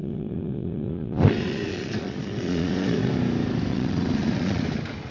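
A vehicle engine running steadily, rising and falling in pitch for a moment around the middle. There are two sharp thumps, one about one and a half seconds in and one near the end.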